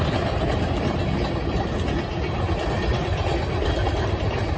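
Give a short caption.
Diesel freight locomotive passing.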